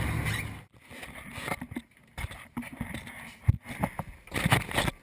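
Irregular light knocks and thumps of sea kayaks and gear being handled on a charter boat's deck. A steady rumble of boat and wind noise drops away about a second in.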